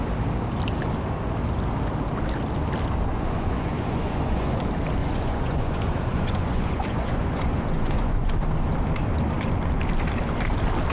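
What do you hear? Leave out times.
River motor ship passing close by: a steady low engine rumble under the wash of water, with wind on the microphone.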